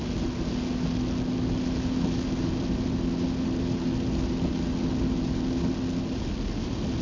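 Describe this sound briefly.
Heavy rain beating on a Mazda RX-8 and its tyres hissing through standing water, heard from inside the cabin, with the car's rotary engine running steadily underneath.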